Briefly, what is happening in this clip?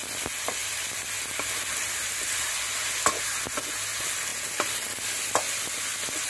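Chicken wings searing in hot oil in a wok: a steady frying sizzle with scattered small pops and crackles.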